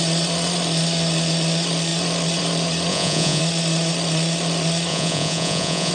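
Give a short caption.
HPI Bullet ST 3.0 single-cylinder nitro glow engine running on the bench.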